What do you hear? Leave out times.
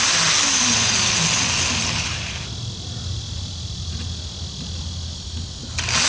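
Corded electric drill running, its bit drilling a starter hole through the thin steel rim of a tin can.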